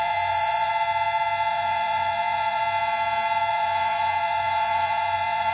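Sustained guitar feedback drone in a metalcore recording: one steady, unchanging high tone with overtones, over a faint low pulse.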